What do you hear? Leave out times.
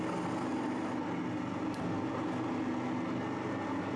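A click.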